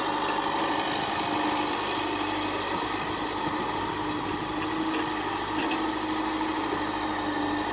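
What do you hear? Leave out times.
Caterpillar E70 tracked excavator's diesel engine running steadily as it digs and swings loads of sand, with a steady tone throughout. A few short sharp knocks come through.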